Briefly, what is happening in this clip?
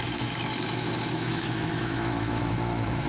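Kitchen sink garbage disposal running with a load of ice cubes: a steady electric motor hum under a loud rattling grind as the blades chop the ice. The ice shards scour biofilm and gunk off the disposal blades.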